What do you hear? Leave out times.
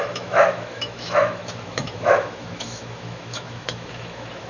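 A dog barking in short single barks, several times over.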